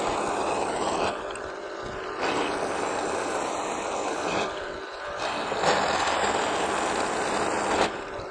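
Precision Matthews PM-727 mill's roughing end mill cutting into 2-inch round stock at about 100 thousandths deep: a gritty cutting noise over the steady hum of the spindle. The cut swells and drops back three times, each louder stretch lasting about two seconds.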